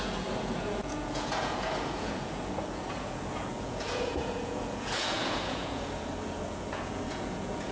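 Scattered knocks, clicks and scrapes of thin aluminium aircraft parts being handled and fitted to a wing spar, over a steady workshop hum; the loudest is a short scraping rush about five seconds in.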